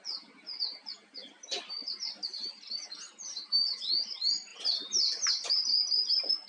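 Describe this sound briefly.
Male Island Canary (wild Atlantic canary, Serinus canaria) singing: long runs of fast, high twittering notes and trills, broken by short pauses.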